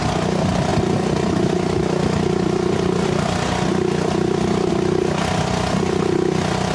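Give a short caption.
Small Honda 2.3 hp outboard motor running steadily under way, pushing the boat at about 5 knots, with wind and water noise over it.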